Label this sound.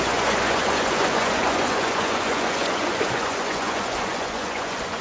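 stream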